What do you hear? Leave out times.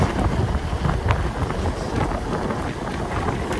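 Wind buffeting the microphone of a moving bicycle, over a rumble of tyres on the road.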